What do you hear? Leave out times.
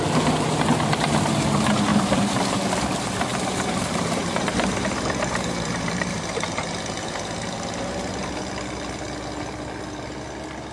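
1945 Studebaker M29 Weasel tracked vehicle running, its six-cylinder Studebaker Champion engine giving a steady drone over a constant clatter, gradually fading.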